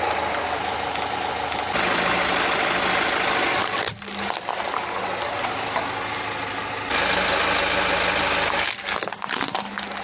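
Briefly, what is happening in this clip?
A car's engine running slowly while its tyre rolls over small plastic and glass objects and crushes them.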